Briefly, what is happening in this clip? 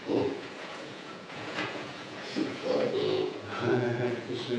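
Weaned piglets grunting in many short, broken calls as they are carried into a pen and let loose on a slatted floor, with a few sharp knocks.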